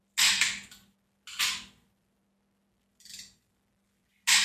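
Ratcheting torque wrench on cylinder head bolts being tightened to 55 ft-lbs: four short bursts of ratchet clicking, the first and last loudest.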